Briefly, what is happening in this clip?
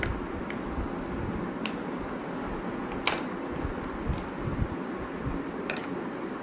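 Steady low room noise with about half a dozen short, sharp clicks scattered through it.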